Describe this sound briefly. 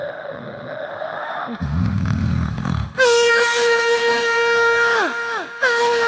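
A man imitating a vehicle with his voice into a microphone: a noisy build-up and a low rumble.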